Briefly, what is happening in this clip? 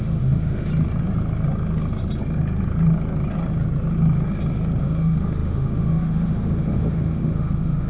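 Boat engine running steadily, a constant low hum.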